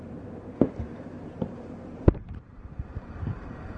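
Three short, sharp clicks as a closed Emerson Roadhouse folding knife is handled and turned over in the hand. The loudest comes about two seconds in, over a faint steady hiss.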